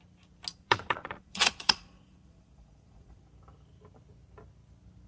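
A rifle bolt being worked: a quick run of sharp metallic clicks and clacks, loudest about one and a half seconds in, as the bolt is lifted, drawn back and run home, followed by a few faint ticks.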